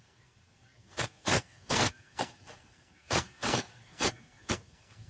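Eight sharp knocks close to the microphone, in two runs of four about two a second with a short pause between.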